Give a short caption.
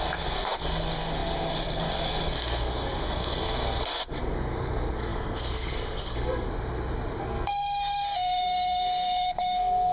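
Steady engine and cab noise of a fire engine standing still.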